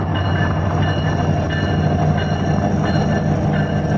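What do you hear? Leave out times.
Union Pacific diesel freight locomotives running as they pass close by, their engines a low steady drone.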